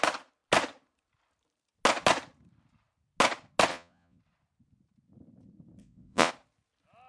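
Several handguns firing an irregular string of about eight sharp shots: a quick run of three, two close pairs, then a last single shot after a pause of a couple of seconds.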